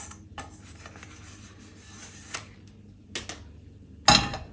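Light clinks of cookware over a faint steady hiss, then near the end a stainless-steel skillet clanks down onto the gas stove's metal grate, the loudest sound, ringing briefly.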